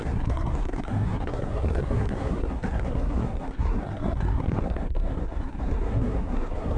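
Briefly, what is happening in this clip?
Bajaj Pulsar 180's single-cylinder engine running steadily while under way.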